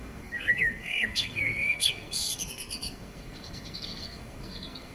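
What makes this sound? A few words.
bird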